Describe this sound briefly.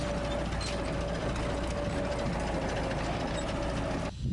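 An engine running steadily.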